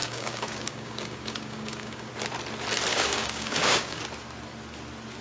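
Plastic packaging crinkling and rustling as a T-shirt is unwrapped from its bag, with scattered small crackles and the loudest rustle about three to four seconds in.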